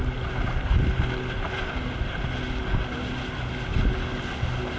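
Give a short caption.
Low, steady hum of a boat engine that keeps dropping out and coming back, under wind rumbling on the microphone.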